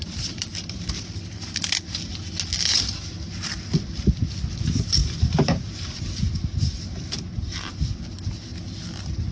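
Green corn leaves crackling, tearing and rustling as they are pulled back and unrolled from a corn plant's whorl by hand: a string of short, irregular crackles over a low steady rumble.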